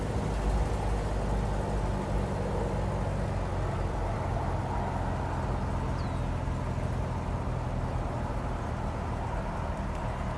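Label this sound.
car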